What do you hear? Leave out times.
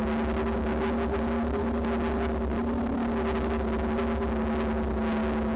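Loud steady drone of two held tones over a low rumble, unchanging throughout: wind and ride vibration picked up by a bike-mounted action camera while cycling along at an even pace.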